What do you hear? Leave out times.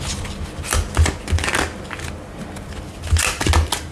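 A deck of tarot cards being shuffled by hand: irregular soft clicks and slides of the cards.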